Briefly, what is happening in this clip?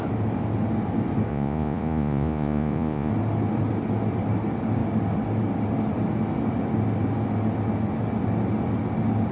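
Steady machine drone with a low hum and a thin high whine, unchanging in level.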